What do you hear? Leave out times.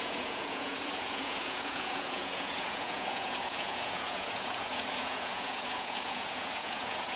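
Large-scale garden railway freight cars rolling past on outdoor track: a steady rolling noise with many quick, irregular clicks from the wheels over the rail joints.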